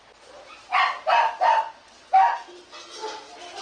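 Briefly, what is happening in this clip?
H'mong bobtail dogs barking.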